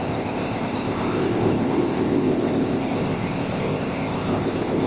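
Steady, loud industrial machinery noise, a dense low rumble, with a faint whirring chirp repeating about twice a second.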